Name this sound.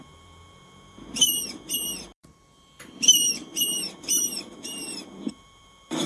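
rodent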